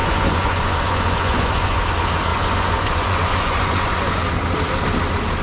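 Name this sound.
bus engine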